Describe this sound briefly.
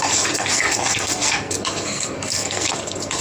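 Metal spoon stirring a wet mix of soaked sago pearls and curd in a stainless steel bowl, with quick, repeated scrapes and clinks against the bowl.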